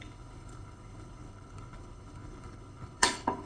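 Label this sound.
cookware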